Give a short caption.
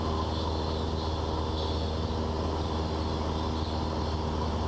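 Cessna 172N's four-cylinder Lycoming engine and propeller running steadily in flight, an even drone that holds the same pitch and level throughout.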